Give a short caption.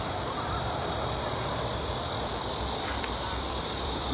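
Outdoor ambience: a steady high-pitched hiss that grows slowly louder, over a low, fluctuating wind rumble on the microphone.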